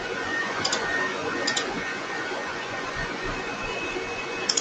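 Computer mouse clicking about four times, mostly as quick double clicks, over a faint steady background hum.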